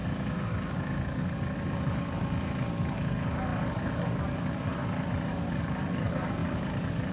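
A small engine running steadily at idle: an even, low drone that does not change.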